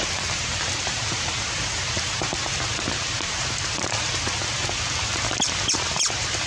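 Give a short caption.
Steady rain.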